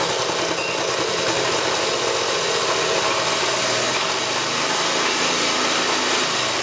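Small single-cylinder petrol engine running steadily just after starting, chain-driving a Ford car air-conditioning compressor under load.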